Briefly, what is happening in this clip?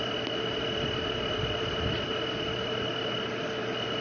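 Night outdoor ambience: a steady high-pitched insect trill with a lower steady drone beneath it and a few faint clicks.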